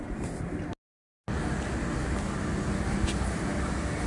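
Wind rumbling on the microphone on an open ship deck, over a faint steady hum. The sound drops out completely for about half a second around a second in.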